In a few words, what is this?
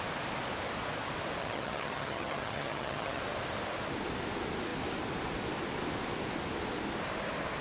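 waterfall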